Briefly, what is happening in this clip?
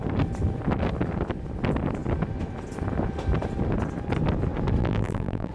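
Running noise of a passenger train hauled by a BDZ Class 07 'Ludmilla' diesel locomotive, heard from the first coach with wind buffeting the microphone: a steady rumble with irregular clicks and knocks from the wheels on the track.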